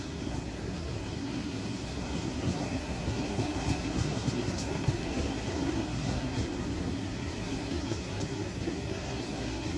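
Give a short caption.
KTX high-speed train moving through the station.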